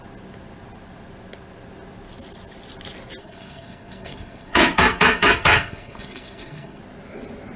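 Rigid plastic card top loader tapped against the desk five times in quick succession to seat the card, giving sharp hard clicks that last about a second, after faint rustling as the card is handled.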